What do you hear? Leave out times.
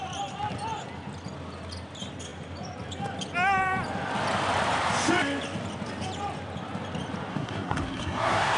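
Live basketball game sound.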